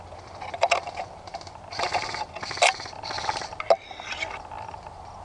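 Dry brush and branches rustling in short bursts against a person moving through a thicket, with four sharp cracks: two close together about half a second in, then single ones around the middle and a little later.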